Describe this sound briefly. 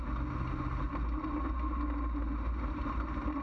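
Dirt late model race car's V8 engine, heard close from a hood-mounted camera, running loud and steady, its pitch rising and falling with throttle.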